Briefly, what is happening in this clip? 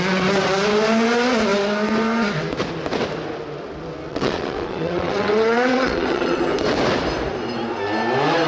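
World Rally Cars' turbocharged 1.6-litre four-cylinder engines revving hard, the pitch climbing and dropping repeatedly through gear changes, with a few sharp pops.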